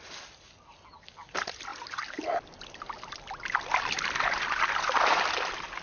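Water splashing and trickling, with many small splashes. It starts about one and a half seconds in and grows louder.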